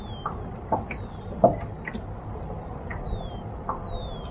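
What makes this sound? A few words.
bird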